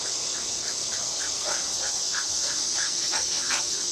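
A steady, high-pitched drone of insects, with a string of short chirps several times a second that grows stronger in the second half.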